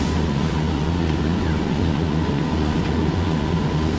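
Ferry engines running steadily at speed, a deep even rumble with a faint steady whine, mixed with the rush of water churning in the wake.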